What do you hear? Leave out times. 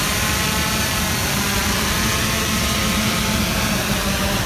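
Hexacopter drone's six propellers and motors whirring as it takes off and flies, the pitch wavering up and down as the rotors speed up and slow to steer.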